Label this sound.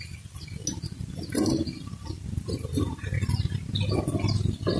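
grunt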